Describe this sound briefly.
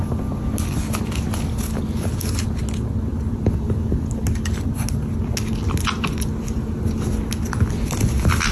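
Caique parrots biting and gnawing on a wooden chopstick: scattered small clicks and crunches.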